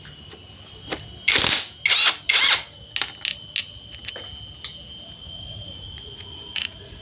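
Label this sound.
power drill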